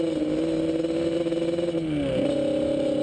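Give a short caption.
Sport quad's engine heard from the rider's seat.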